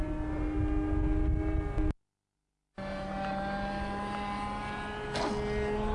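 Radio-controlled model aircraft engine running steadily with a droning pitch, over a low wind rumble on the microphone. The sound drops out completely for a moment about two seconds in, then the engine drone resumes.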